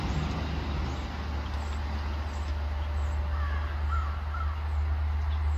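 Crows cawing in the distance, a few calls around the middle, over a steady low rumble; a single sharp click near the end.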